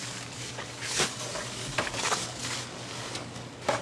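Crackling, rustling handling noise with sharp clacks, loudest just after one second, a cluster around two seconds and one near the end.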